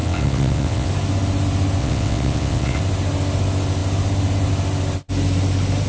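An engine or motor running steadily with a deep, even hum. It drops out for an instant about five seconds in, then carries on.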